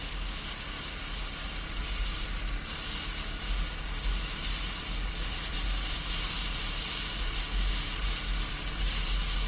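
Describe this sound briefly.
Sport ATV engine running steadily while riding along a paved road, with wind buffeting the helmet microphone.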